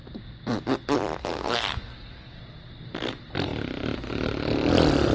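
Fart noises: a quick run of short sputters about half a second in, then a longer, louder rough noise from about three and a half seconds in.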